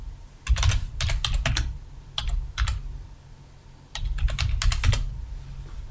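Typing on a computer keyboard: quick keystroke clicks in three short runs with brief pauses between them.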